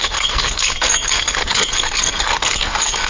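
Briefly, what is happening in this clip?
Garden Weasel rotary cultivator rolled back and forth over turf, its metal star tines clicking and rattling steadily as they work grass seed into the soil.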